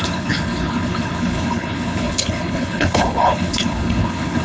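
A person eating, with soft wet mouth and chewing sounds. A few sharp clicks break in, the loudest pair about three seconds in.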